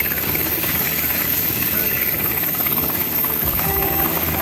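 Sikorsky UH-60L Black Hawk helicopter running close by, its four-blade main rotor beating rhythmically over the rush of its twin turboshaft engines. Steady pitched tones join near the end.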